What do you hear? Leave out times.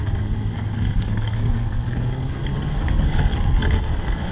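Motorcycle engine running at speed with wind and road noise.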